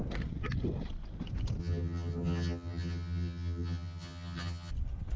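Mountain bike rolling fast down a rocky dirt singletrack: wind rumbling on the camera's microphone, with tyres running over dirt and stones and sharp rattles and knocks from the bike, the loudest about half a second in.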